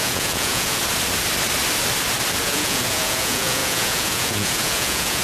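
Hiss and static from a Blaupunkt FM car radio tuned to 88.3 MHz: the distant station, received by sporadic-E, is too weak to come through, leaving steady noise with only faint traces of a voice beneath.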